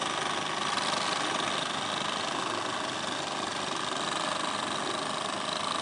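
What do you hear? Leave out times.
Engine of a motorised outrigger fishing boat running steadily, over the wash of breaking surf.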